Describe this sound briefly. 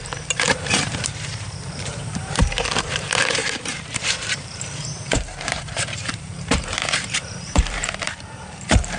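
Metal spade chopping into soil and leaf litter.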